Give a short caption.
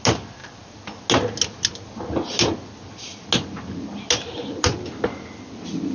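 Click-type torque wrench tightening the cam cap bolts.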